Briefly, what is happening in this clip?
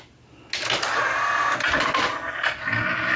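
Sony TC-C5 five-cassette changer's tape-changing mechanism working after Skip is pressed.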